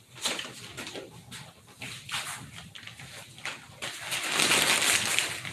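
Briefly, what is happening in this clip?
Hands taping up a model airplane fuselage: masking tape pulled, pressed on and handled.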